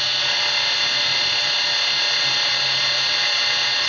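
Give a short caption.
Bridgeport milling machine running an end mill through a light dry cut across the face of an angle iron, a steady high-pitched whine.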